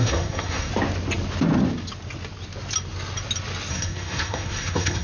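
Bowls, spoons and chopsticks knocking and clinking during a meal, a few separate knocks with the loudest about one and a half seconds in, over a steady low hum.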